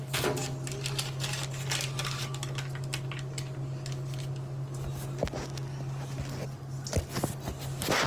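Soft rustling of baking paper and light taps as pastry dough is shaped by hand, over a steady low hum, with a sharp click about five and a half seconds in. Near the end a loud rubbing and rustling sets in as the phone recording it is handled and moved.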